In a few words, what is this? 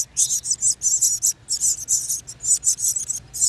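baby birds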